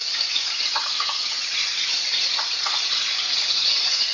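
Oil sizzling steadily under stuffed baby brinjals frying in a pan, with a few light clicks of a spoon scraping masala out of a bowl.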